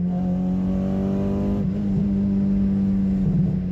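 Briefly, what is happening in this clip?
Swapped Toyota 4A-GE 20-valve 'blacktop' inline-four in a 1989 Corolla GTS, heard from inside the cabin as the car is driven hard. The engine note climbs in pitch and drops back about half a dozen times as it revs up and eases off through the bends, over a steady low drone.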